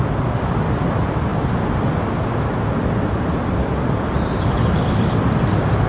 Hoog Buurloo, Apeldoorn, Nederland - Motorway Service Area 'Lucasgat’
Recording made while resting at the ‘Motorway Service Area Lucasgat’ on the A1 highway from Amersfoort to Apeldoorn. I placed my Zoom recorder for short time on the roof of my car. Slightly windy.